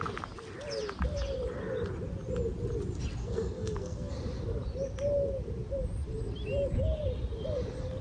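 Pigeons cooing faintly over and over, their low rolling coos overlapping in a steady run, with a few small-bird chirps.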